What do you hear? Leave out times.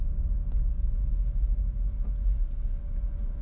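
Car running and rolling on the road, heard from inside the cabin as a steady low rumble with scattered light clicks.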